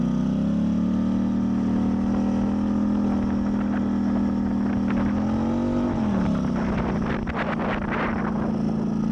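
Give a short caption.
2010 Polaris Sportsman 850 XP ATV's 850 cc twin-cylinder engine running loud through an exhaust pipe that is falling off, so it sounds close to straight-piped.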